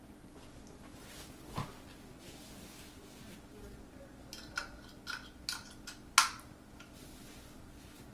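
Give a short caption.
Scattered small clicks and taps from objects being handled.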